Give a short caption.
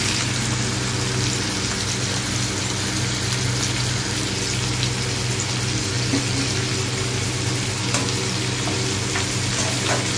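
Sliced onions sizzling in hot oil in a frying pan, over a steady low hum.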